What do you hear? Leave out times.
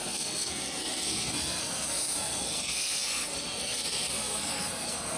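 Oxy-fuel torch flame hissing steadily while it heats an aluminum bar back up to forging heat.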